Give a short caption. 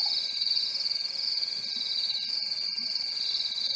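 Night chorus of crickets trilling steadily in a high, pulsing band, with a fainter steady lower tone from other insects beneath. A few brief, short noises break in now and then.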